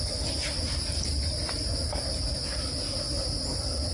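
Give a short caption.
Steady, high-pitched insect chirring at two constant pitches, unbroken throughout, with a few faint clicks.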